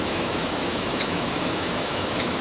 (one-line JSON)
{"title": "Williams Press, Maidenhead, Windsor and Maidenhead, UK - The sound of the KNITSONIK Stranded Colourwork Sourcebook covers being printed", "date": "2014-10-02 14:23:00", "description": "This is the sound of the covers of the KNITSONIK Stranded Colourwork Sourcebook on the press at Williams Press, Berkshire. The sound was recorded with my EDIROL R-09 sitting underneath the out-tray of a giant Heidelberg Speedmaster.", "latitude": "51.53", "longitude": "-0.73", "altitude": "30", "timezone": "Europe/London"}